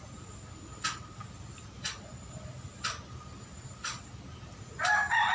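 A clock ticking faintly about once a second. Near the end, a rooster starts crowing loudly.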